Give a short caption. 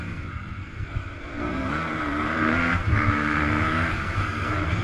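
Motocross dirt bike engine racing at full throttle, its pitch climbing and falling again and again as the rider accelerates, shifts and backs off, with wind buffeting the microphone and occasional sharp thumps from the bike over bumps and landings.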